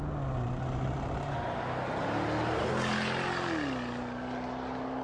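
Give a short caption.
2023 Range Rover P615 SV's twin-turbo V8 running through a QuickSilver sport exhaust with its valves open, driving toward the microphone.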